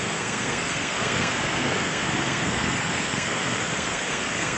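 A 5-inch CM5 marble cutter's motor and blade running free at full speed on freshly replaced armature bearings, a steady, even drone. It is running normally, with no further issue.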